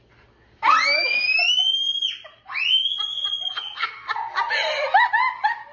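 Two long, high-pitched shrieks, each rising and then held, followed by a run of short bursts of laughter near the end.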